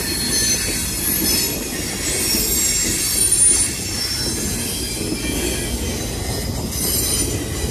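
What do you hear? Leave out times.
Intermodal freight cars loaded with containers and trailers rolling past, steel wheels rumbling on the rail, with high-pitched wheel squeal coming and going and scattered clacks.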